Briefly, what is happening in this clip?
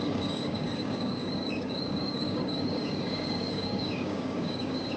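Crawler excavator travelling on its steel tracks, heard from inside the cab: the diesel engine runs steadily under a constant high whine while the tracks clank and squeak as they roll over and compact rocky fill.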